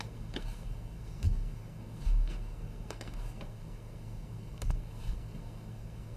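Sparse computer keyboard and mouse clicks, a dozen or so irregular taps, over a steady low hum. Three dull low thumps, about one and a half, two and four and a half seconds in, are the loudest sounds.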